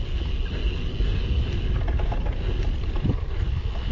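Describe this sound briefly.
Wind buffeting the microphone and a bicycle rattling over bumpy grass and dirt while ridden at race pace, with scattered knocks from the bumps.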